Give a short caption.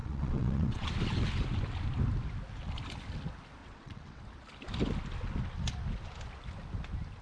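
Wind buffeting the camera microphone in gusts, rising and falling, with a few short knocks and clicks.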